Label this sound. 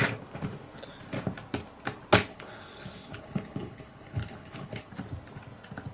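K'nex pieces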